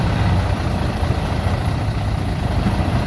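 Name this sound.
truck engine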